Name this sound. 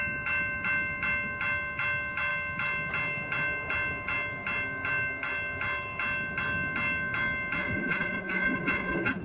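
crossing bell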